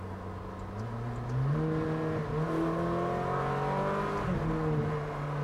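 Ferrari 458 Speciale's naturally aspirated V8 accelerating under way. It pulls up in pitch from about half a second in, dips once near the middle, then holds a steady higher note.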